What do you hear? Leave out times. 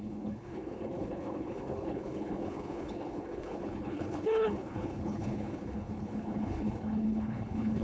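Steady engine and road noise heard from inside a moving car, with a constant low hum.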